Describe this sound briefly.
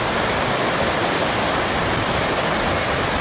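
Steady rushing of a mountain stream tumbling in small cascades over granite boulders.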